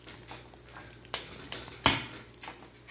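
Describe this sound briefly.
Dry, papery garlic skins crackling and tearing as cloves are pulled from the head and peeled by hand, with a few sharper knocks as cloves are pressed under a knife blade on a plastic cutting board. A faint steady hum lies underneath.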